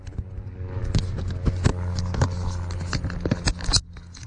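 Mountain bike rolling on tarmac, heard through its handlebar-mounted camera: irregular clicks and rattles from the bike over a steady low hum.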